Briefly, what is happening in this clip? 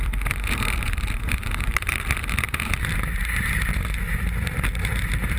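Iceboat sailing at speed over lake ice: a steady rush of wind buffeting the hull-mounted camera's microphone, with a low rumble and hiss from the runners on the ice.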